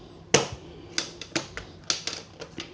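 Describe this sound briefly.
Metal latches on an aluminium-edged flight case being flipped open.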